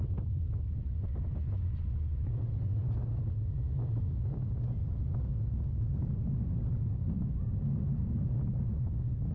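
Wind buffeting the microphone of a camera on a moving bicycle: a steady low rumble with a few faint clicks over it.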